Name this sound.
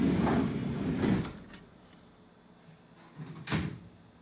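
train doors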